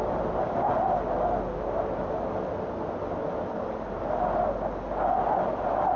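Wind buffeting the microphone: a steady low rumble that swells in gusts about a second in and again around five to six seconds in.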